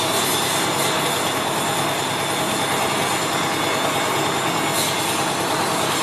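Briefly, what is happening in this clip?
Stationary single-cylinder diesel engine of a new concrete mixer running steadily, just after being started.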